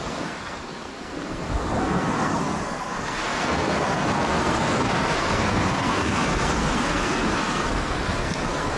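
Wind buffeting the microphone over waves washing onto the beach, getting louder about one and a half seconds in and holding steady from there.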